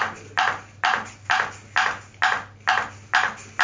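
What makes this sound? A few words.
ping pong ball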